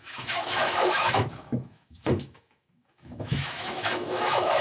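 Hand plane cutting a bevel along the edge of a wooden dory plank: two long shaving strokes of about a second and a half each, with a short stroke between them.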